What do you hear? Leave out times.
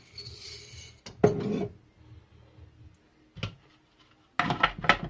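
Dried popcorn kernels poured from a glass jar into the chamber of an American Originals hot-air popcorn maker: a dense, hard rattling in two pours, the first the longer. A few separate knocks and clicks follow, the last as the plastic lid is fitted.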